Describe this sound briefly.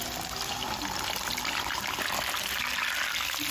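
Whole red tilapia frying in hot oil in a pan.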